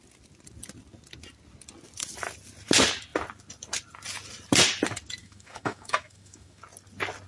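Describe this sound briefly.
Dry sticks snapping as kindling is broken by hand.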